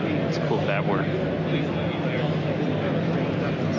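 Busy exhibition-hall background: a steady low hum and the babble of many distant voices, with no single sound standing out.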